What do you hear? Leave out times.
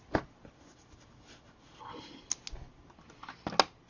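A trading card and a clear plastic card holder being handled: scattered faint clicks, taps and short rustles of plastic and card.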